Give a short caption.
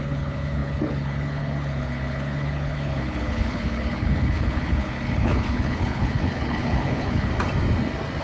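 Komatsu PC27MRX mini excavator's three-cylinder diesel engine running while the machine tracks and turns, its note shifting as the engine speed changes, with a few short clanks.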